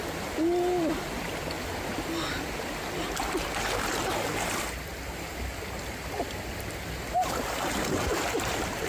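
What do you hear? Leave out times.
River water splashing and dripping.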